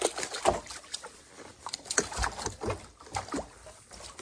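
Irregular splashes, knocks and rustles at the side of a kayak as a hooked largemouth bass is brought alongside and grabbed by hand, with a couple of duller thumps against the hull.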